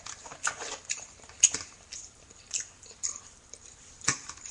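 Close-up chewing and mouth sounds of a person eating: scattered wet smacks and clicks, the loudest about one and a half seconds in and another near the end.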